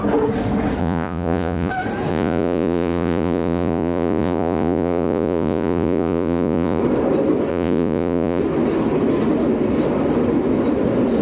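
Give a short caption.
Running noise of a passenger train's wheels on the rails, heard from aboard, a loud steady rumble.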